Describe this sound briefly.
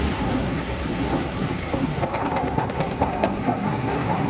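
A heavy engine running steadily with a low rumble.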